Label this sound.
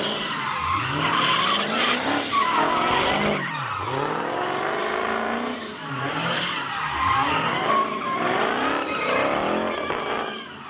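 car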